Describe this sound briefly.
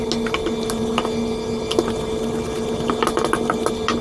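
Scattered light clicks and taps from rolling out paratha dough with a wooden rolling pin on a board, some coming in quick clusters, over a steady hum.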